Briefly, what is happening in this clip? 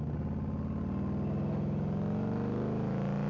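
Harley-Davidson Street Glide's V-twin engine under way, heard through a helmet microphone. Its note holds steady.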